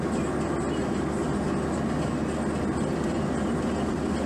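Steady road and engine noise of a car driving at an even speed, heard from inside the cabin.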